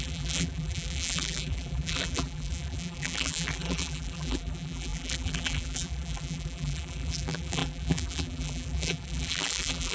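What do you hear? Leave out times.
Fluffy pink slime squeezed, poked and stretched by hand, giving irregular sharp pops and crackles.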